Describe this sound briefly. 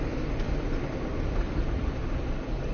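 Car engine and road noise heard from inside the moving car.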